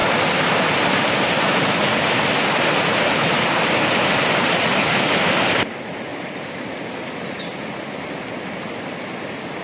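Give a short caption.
Steady rushing of water over the Mrežnica river's small waterfalls.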